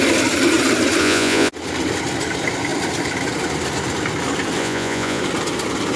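Kubota DC-105X tracked rice combine harvester's diesel engine running steadily as the machine drives forward to cut. The sound cuts out briefly about one and a half seconds in.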